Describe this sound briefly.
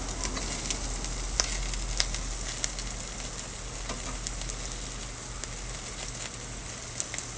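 Lobster tails and vegetables sizzling on a wire grill grate over a charcoal fire, a steady hiss with scattered crackles and pops.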